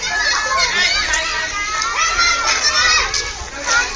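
Voices of a group of children and adults, several talking and calling out at once in an overlapping babble.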